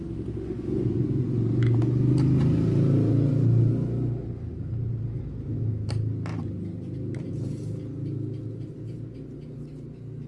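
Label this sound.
engine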